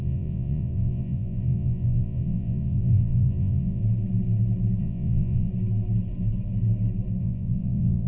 Molėtai, Lithuania, a lamp pole
Matallic lamp pole not so far from a fountain. Geophone recording.